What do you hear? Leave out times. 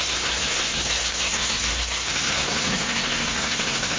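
Homemade steam engine with a syringe cylinder running on steam, its grinding-disc flywheel spinning, a fast steady chuffing mixed with loud hissing of escaping steam.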